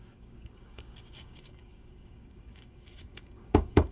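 Light clicks and rustles of a trading card in a plastic sleeve being handled, then two sharp knocks close together near the end as it is set down on the table.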